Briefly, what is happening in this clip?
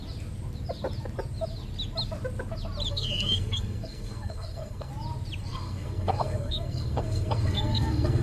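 Red junglefowl clucking and calling.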